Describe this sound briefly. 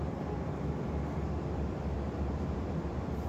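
A Scania N230UD double-decker bus heard from the upper deck while under way, its diesel engine running steadily with road noise.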